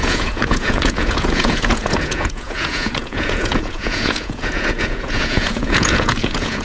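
Whyte S150 full-suspension mountain bike rolling fast over loose stones and gravel. The tyres crunch and the bike rattles and knocks over the rocks in quick, irregular clatters, over a steady low rumble of wind on the action camera's microphone.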